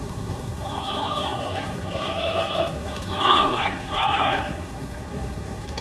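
A person shouting four long, drawn-out calls, the loudest about three and a half seconds in, over a steady hiss of background noise.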